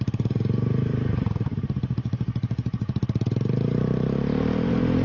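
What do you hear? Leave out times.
Honda Beat scooter's stock single-cylinder engine running through a Black Devil aftermarket racing exhaust.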